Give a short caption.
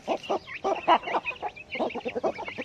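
A flock of chickens clucking continuously in many short calls, with chicks peeping high and steadily throughout, while they scratch and peck for termites in loose soil.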